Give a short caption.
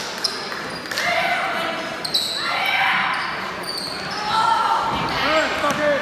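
Youth basketball game in an echoing gym: a ball bouncing on the hardwood, sneakers squeaking, and spectators' and players' voices calling out.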